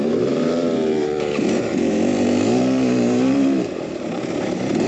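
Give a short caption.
Dirt bike engine riding a trail, its pitch rising and falling again and again as the throttle opens and closes.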